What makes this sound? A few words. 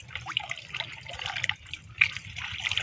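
fishing net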